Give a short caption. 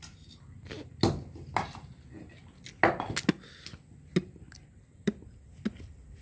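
Loose fired-clay bricks clacking and knocking against each other as they are lifted off a pile and set down by hand, in irregular knocks.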